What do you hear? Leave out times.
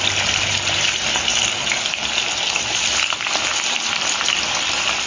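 Banana-flower and chana dal vadai patties deep-frying in hot oil in an iron kadai.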